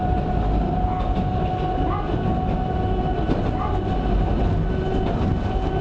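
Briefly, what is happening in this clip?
Sangi Railway Hokusei Line 270-series narrow-gauge electric train running, heard from inside the car.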